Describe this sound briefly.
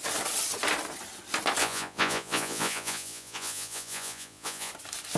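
Large paper sheet rustling and crinkling in irregular handling noises as a hand-drawn map is folded and laid into a cardboard box.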